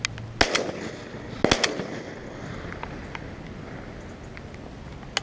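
Two shotgun shots fired at doves, about a second apart, each a sharp crack with a short ringing tail. A much fainter sharp crack follows near the end.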